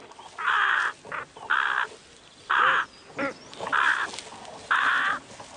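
Carrion crows cawing at their nest: five harsh caws about a second apart, with softer calls between.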